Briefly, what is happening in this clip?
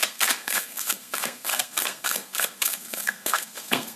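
Oracle cards (the Wisdom of the Oracle deck) being hand-shuffled: rapid flicks and slaps of card against card in three quick runs with short pauses between them.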